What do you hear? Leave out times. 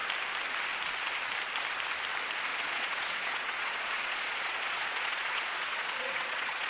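Concert audience applauding at the close of a performance.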